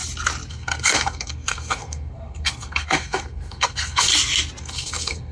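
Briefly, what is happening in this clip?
Plastic protective film and wrapping being peeled and crinkled off a folding phone, in irregular tearing rustles, broken by sharp taps and clicks of handling.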